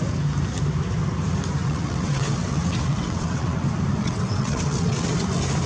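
Steady low rumble of distant motor traffic, with a few faint ticks over it.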